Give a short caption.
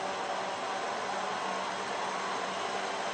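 Steady outdoor ambience of the football match broadcast.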